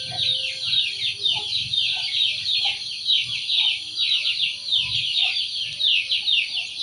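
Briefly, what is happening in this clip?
A chorus of small birds chirping rapidly and without pause, over a steady thin high-pitched tone.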